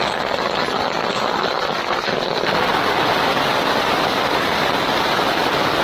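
Rain falling steadily on a tarp shelter and the ground around it, with scattered drops ticking close by during the first few seconds. About three seconds in, the sound changes to a smoother, even rush of rain.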